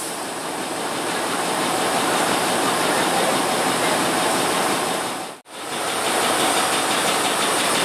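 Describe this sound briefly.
Diesel engine of a Sri Lanka Railways Class M10A (WDM3D) locomotive running steadily, heard close up as a dense, even, loud noise with a lot of hiss.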